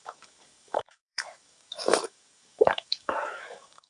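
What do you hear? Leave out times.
Close-miked chewing of rice and Korean side dishes, with irregular crunching bites.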